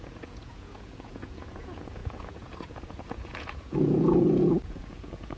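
A single animal call lasting just under a second, about four seconds in, over faint ticking and rustling.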